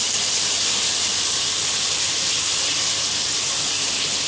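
Steady hiss of food sizzling and steaming in a covered wok, the chili paste, meat and cabbage cooking under a glass lid.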